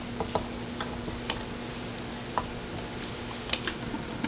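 Light, irregular metal clicks and taps from the kickstart shaft's bushing and gear being turned and seated by hand in a bare Kawasaki H2 750 crankcase half, over a faint steady hum.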